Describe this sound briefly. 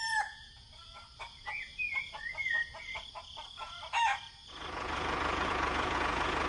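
A rooster crows several times.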